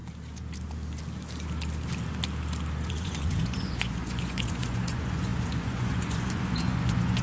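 Capuchin monkey chewing a mushroom close by: many short wet clicks and smacks of nibbling and chewing, over a steady low hum whose pitch steps up partway through. The sound fades in at the start.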